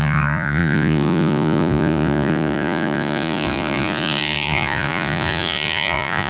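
Road traffic passing close by: vehicle engines and tyre noise in a continuous rumble. A steady engine hum fades out about half a second in, and two more vehicles swell and fade past around four and a half and five and a half seconds in.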